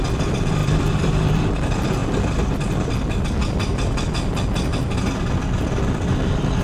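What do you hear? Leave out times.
Motorbike engine pulling an open tuk-tuk carriage along a road at a steady pace. Its low hum swells and eases several times as the throttle changes, over a constant rush of road and wind noise.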